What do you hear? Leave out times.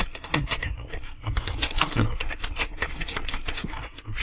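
Computer keyboard typing: a quick, uneven run of keystrokes as a command line is typed out.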